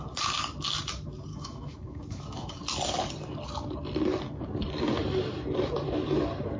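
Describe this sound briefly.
A Doritos tortilla chip bitten and chewed close up.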